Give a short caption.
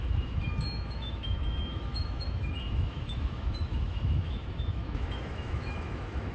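Wind chimes tinkling irregularly in the breeze.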